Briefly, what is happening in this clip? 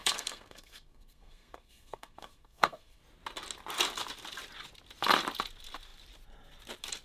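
Bamboo splitting under a spoked, wheel-shaped metal bamboo splitter that cleaves the culm into strips. It starts as a run of sharp cracks.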